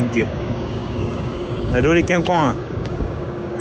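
Steady low rumble of city street traffic, with a man's voice speaking briefly about halfway through.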